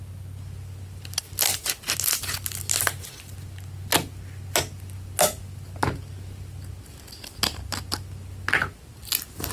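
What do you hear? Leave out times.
Glossy slime being stretched, squeezed and poured by hand, making sticky clicks and pops.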